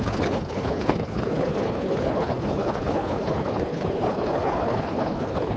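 Tractor engine running steadily while pulling a plough through the ground, with wind buffeting the microphone.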